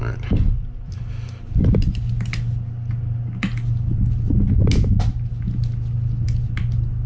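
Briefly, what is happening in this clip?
Aerosol spray hissing through a straw nozzle onto the screws of a fishing reel's side plate: many short puffs.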